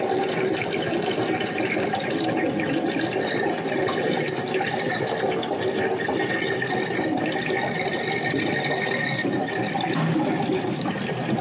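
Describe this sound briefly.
Water gurgling steadily as it drains from a stainless steel kitchen sink down the open drain hole, the sink nearly empty.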